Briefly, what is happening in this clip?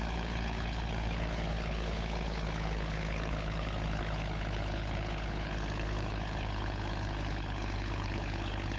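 Sonalika DI 35 diesel tractor engine running loud and steady under heavy load as it drags a disc harrow through the soil, pouring out black smoke.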